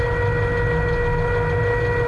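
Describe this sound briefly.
Cab of a ČD Cargo class 130 electric locomotive under way with a heavy freight train: a steady, unchanging whine made of several pitched tones over a low rumble from the running locomotive.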